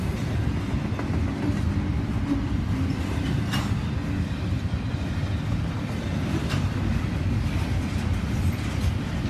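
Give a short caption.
Double-stack intermodal freight train's container well cars rolling past.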